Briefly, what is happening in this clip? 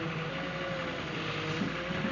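Volvo EW130 wheeled excavator's diesel engine running steadily while the machine digs and dumps soil. A steady whine sits over the engine sound and dips slightly in pitch now and then.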